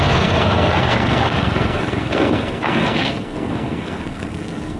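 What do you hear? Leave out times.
Auster light aircraft landing.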